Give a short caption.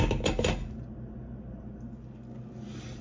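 Kitchenware clinking.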